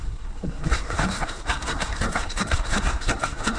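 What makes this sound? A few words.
rear shock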